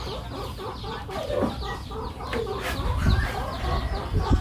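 A run of short, repeated chirpy animal calls, with a few low thumps near the end.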